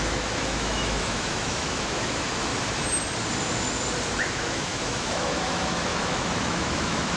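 Steady traffic noise from a busy city boulevard of cars, buses and taxis: an even wash of sound with a brief short squeak about halfway through.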